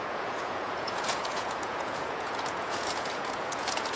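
Wood campfire crackling, with scattered sharp pops and snaps from about a second in, over a steady rushing background.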